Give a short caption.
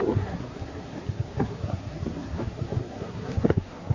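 Low rumble of wind on the microphone and water lapping against a boat hull, with scattered small knocks.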